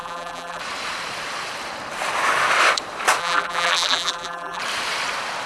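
Small waves lapping at a pebble shoreline: a steady soft wash that swells into a louder rush about two seconds in, followed by a few sharp clicks of pebbles knocking together around the middle.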